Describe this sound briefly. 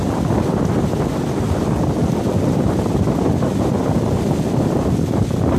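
Hailstorm: hail and wind making a dense, steady clatter and rush that holds level throughout.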